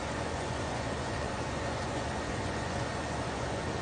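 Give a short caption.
Vehicle engine idling steadily: a constant low rumble with a faint steady high tone over it.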